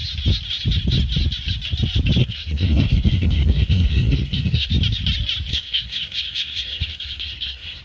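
A steady, high, rapidly pulsing chorus of small creatures calling in a rice paddy, with irregular low gusts of wind rumble on the microphone.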